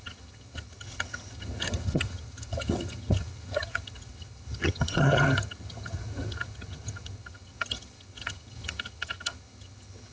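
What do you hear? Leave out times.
Muffled underwater recording of a spearfisher moving over rocky seabed: scattered sharp clicks and knocks.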